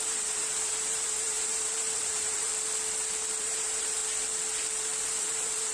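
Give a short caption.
Steady hum: one constant mid-pitched tone and a high whine over an even hiss.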